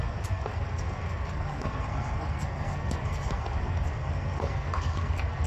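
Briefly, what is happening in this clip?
Tennis ball being struck and bouncing on the court in an irregular series of sharp knocks, a few louder than the rest, over a steady low rumble.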